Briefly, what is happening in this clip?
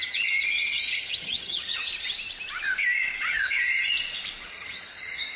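Several songbirds singing at once, a dawn-chorus-like mix of overlapping whistled phrases, fast trills and chirps, rising and falling in loudness.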